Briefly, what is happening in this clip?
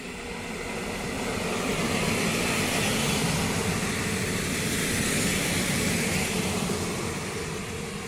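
Passenger train running past along a station platform.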